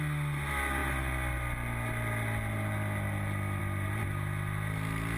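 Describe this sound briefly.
Racing motorcycle engine heard from on board at speed.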